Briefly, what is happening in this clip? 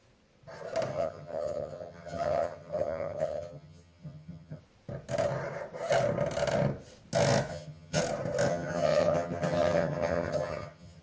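A red pen scratching across paper on a wooden tabletop while drawing.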